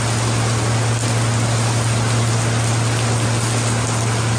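Heavy rain falling steadily, an even hiss, with a steady low hum underneath.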